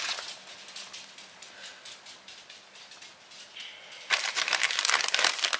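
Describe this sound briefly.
Plastic bag of shredded cheese crinkling as handfuls are pulled out, in two bouts.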